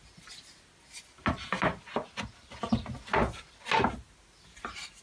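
Plywood panels of a slab mould knocking and scraping against each other as a side wall is fitted into the slotted base. A quick run of sharp wooden knocks with short scrapes comes between about one and three and a half seconds in, loudest near the end of the run, then one faint knock shortly after.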